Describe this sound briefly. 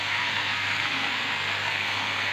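Arm-mounted marble polishing machine running steadily, its small polishing pad rubbing over marble tiles: a constant motor hum under an even hiss.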